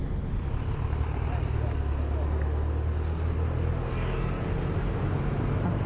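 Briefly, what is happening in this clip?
Honda Winner X 150 single-cylinder motorcycle engine running under way with road and wind noise.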